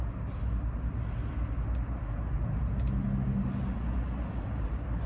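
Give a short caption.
Steady low rumble, with a few faint clicks as a tube of high-temp gasket sealant is opened and handled.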